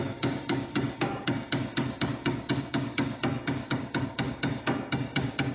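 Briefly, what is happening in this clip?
Hammer striking the pivot pin on the arm of a rusty iron bread cutter clamped in a vise.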